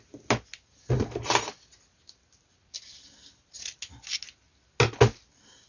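Red ribbon being handled and cut with a pair of scissors: a few short, crisp rustles and clicks, with two close together near the end.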